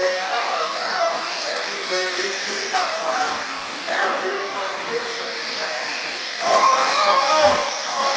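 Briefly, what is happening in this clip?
Indistinct voices talking throughout, over a steady high hiss.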